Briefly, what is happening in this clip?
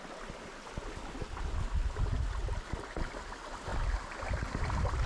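Small mountain waterfall spilling down a rock face into a stony streambed: a steady rushing and trickling of water. Low rumbles come and go underneath.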